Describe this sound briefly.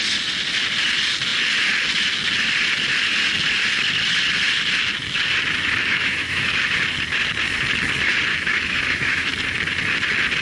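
Motorcycle riding slowly through traffic: a steady rush of engine and road noise.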